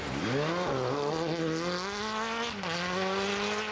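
Peugeot 208 rally car's engine at full effort on a gravel stage, with the hiss of gravel and tyres under it. The engine note drops briefly near the start and climbs again, holds high, then drops once more just before the end and picks up: lifts or gear changes between pulls.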